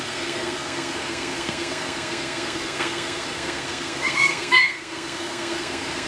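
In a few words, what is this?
puppy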